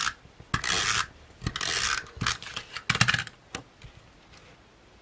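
Adhesive tape runner drawn across the back of a photo print in four short strokes, each a dry hiss, with a few small clicks between them; it stops about three seconds in.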